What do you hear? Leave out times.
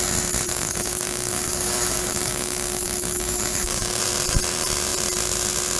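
MIG welder arc crackling steadily as a bead is laid on the steel axle truss.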